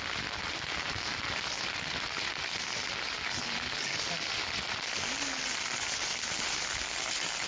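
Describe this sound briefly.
Steady rain falling: a dense patter of drops, with many small sharp ticks.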